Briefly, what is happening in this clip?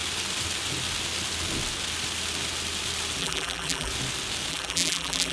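A moving Suzuki Jimny: steady road and wind hiss over a low engine hum, with a few short low thumps.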